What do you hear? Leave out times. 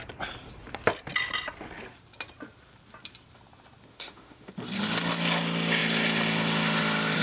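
Plates and cutlery knocking and clinking.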